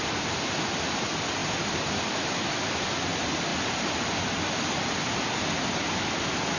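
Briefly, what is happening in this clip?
Steady rush of a fast-flowing river tumbling over rocks.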